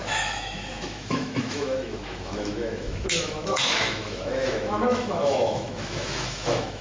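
Indistinct voices murmuring in a room, with a short sharp hiss and a click about three seconds in.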